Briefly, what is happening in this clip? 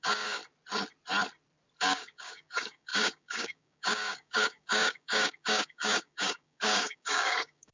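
Cloth being handled and pressed by hand.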